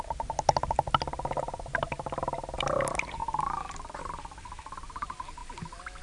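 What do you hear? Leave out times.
Muffled sound heard with the camera under the lake's surface.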